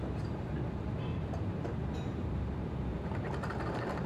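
Steady low background rumble, joined in the last half-second or so by a rapid, growing rattling clatter.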